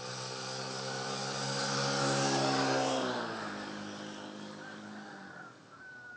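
A motor vehicle passing by: its engine hum grows louder to a peak about two seconds in, drops in pitch as it goes past, and fades away.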